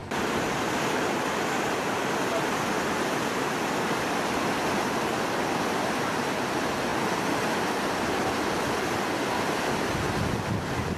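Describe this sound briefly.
Swollen, muddy flood-stream rushing fast over rocks and rubble.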